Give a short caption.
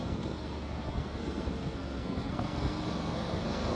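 Motorcycle under way with its engine note rising and falling with the throttle, under a steady rush of wind on the microphone, which grows hissier at times.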